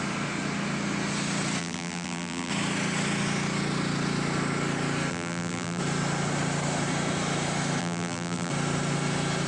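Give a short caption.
Pressure washer running steadily: its small engine's steady drone under the hiss of the high-pressure water jet hitting the concrete pavement.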